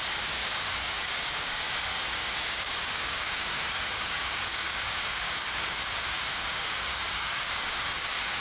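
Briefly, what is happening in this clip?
Steady rushing hiss of a Boeing 787-9 flight deck at the gate with the engines not yet started: cabin air-conditioning and equipment fans.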